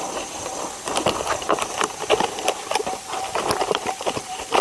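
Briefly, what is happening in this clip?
Split log sections knocking and scraping together as they are lifted by hand and fitted back into a round.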